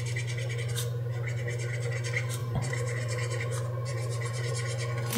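Felt-tip marker scratching over paper in quick, even back-and-forth strokes, colouring in small squares on a paper chart. It is faint over a low steady hum, with one short knock near the end.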